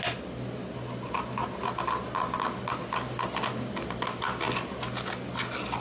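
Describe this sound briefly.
A thin metal tool scraping and picking pressed eyeshadow out of the pans of a plastic makeup palette: runs of dry scratches and quick clicks.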